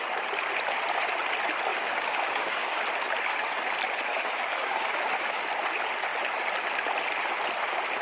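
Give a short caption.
Shallow stream running fast over rocks: a steady, unchanging rush and splash of water.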